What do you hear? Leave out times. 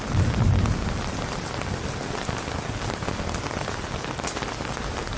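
Steady rain pattering on a tent, with many separate drop hits.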